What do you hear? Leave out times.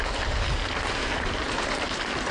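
Riding a mountain bike: wind on the microphone, with scattered clicks and rattles from the bike and trail.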